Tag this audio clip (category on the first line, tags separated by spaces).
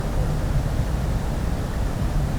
Soundscapes > Nature
natural-soundscape Dendrophone artistic-intervention sound-installation weather-data soundscape data-to-sound field-recording modified-soundscape nature alice-holt-forest raspberry-pi phenological-recording